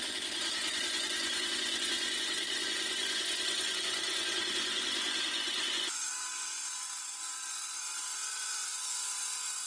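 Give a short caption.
Wood lathe spinning a large oak crotch blank while a gouge cuts into it: a steady hissing cut over the machine's running noise.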